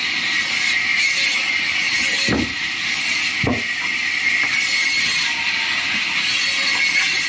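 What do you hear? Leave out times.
Vertical bandsaw running and ripping wooden slabs, a steady high hiss and whine from the blade in the wood.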